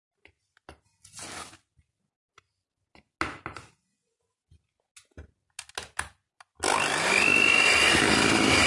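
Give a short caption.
Electric hand mixer beating cake batter.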